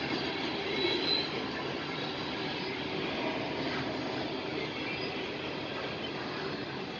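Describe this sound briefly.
Freight cars of a mixed freight train rolling past at close range: a steady rumble of steel wheels on rail.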